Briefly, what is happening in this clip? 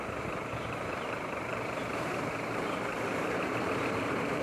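Scania P310 refuse truck's diesel engine running as the truck drives slowly closer, growing steadily louder as it pulls up alongside.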